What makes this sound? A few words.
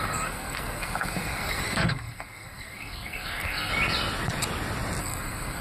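knock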